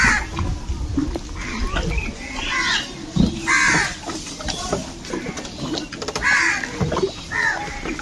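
Crows cawing repeatedly, short harsh caws coming every second or two.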